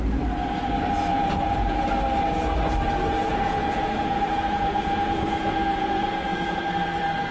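Hanshin 9000 series electric train running, heard from inside the car: the rumble of wheels on rail, with a steady whine that sets in about half a second in and holds one pitch.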